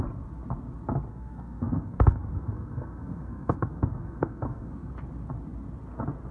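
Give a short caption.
Aerial fireworks shells bursting.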